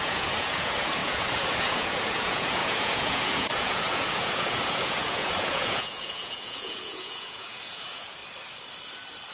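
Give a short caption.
Horizontal band sawmill cutting lengthwise through a large log: a steady hiss and whir of the blade running through the wood.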